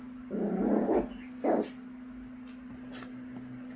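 Small dogs growling in play during a tug over a plush toy: two rough bursts, the first about half a second long and the second shorter, in the first two seconds. A steady low hum runs underneath.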